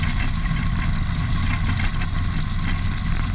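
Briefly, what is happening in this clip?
ATV engine running steadily at cruising speed while riding along a gravel road.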